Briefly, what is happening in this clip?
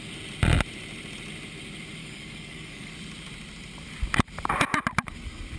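Helicopter in flight, a steady drone of rotor and engine heard from inside the cabin.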